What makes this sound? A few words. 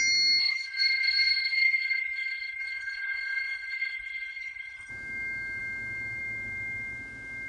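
tuning fork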